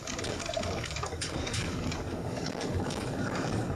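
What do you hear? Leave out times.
Inside a moving car on a snowy road: a low rumble of road and engine noise with scattered sharp clicks and taps.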